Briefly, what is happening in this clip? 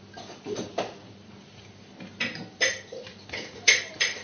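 Metal fork clinking and scraping against a glass bowl of melted chocolate as donuts are dipped and lifted out: irregular sharp clicks.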